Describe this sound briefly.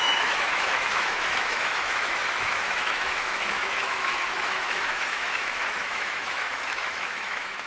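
Theatre audience applauding, with a few short cheers over the clapping.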